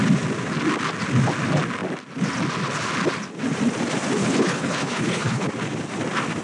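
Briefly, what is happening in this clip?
Wind buffeting the microphone of a moving moped, a gusty rumble with a hiss over it and a few brief lulls.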